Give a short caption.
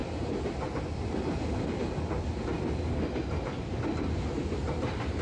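London Underground 1973 Tube Stock train on the Piccadilly line running along the platform, its wheels clattering over the rail joints over a steady low rumble.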